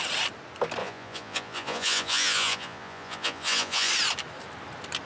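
Power drill driving a nut driver to back out the screws that hold the plastic fan screen over a lawn tractor engine's flywheel. It runs in three short bursts, each rising then falling in pitch, with light clicks between them.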